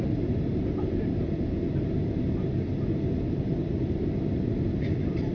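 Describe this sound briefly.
Steady cabin noise inside a passenger aircraft in flight: engine and airflow noise, an even low rumble that does not change.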